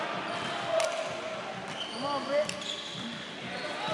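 A basketball bouncing on a court floor, with sharp knocks about a second in and again near three seconds, over the voices of players and spectators.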